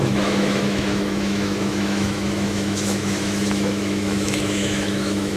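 Logik front-loading washing machine running its intermediate spin: a steady motor hum over the churning of the turning drum.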